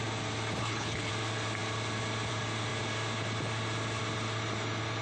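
Boat's outboard motor running steadily at towing speed, a low, even drone under the rush of wind and churning wake water.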